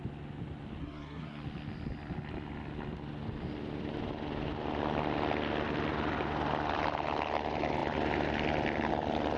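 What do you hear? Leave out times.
Single-engine light helicopter (AS350 Squirrel type) hovering and flying close overhead.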